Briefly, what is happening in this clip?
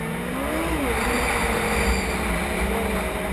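Yamaha Apex snowmobile's four-cylinder four-stroke engine running faintly.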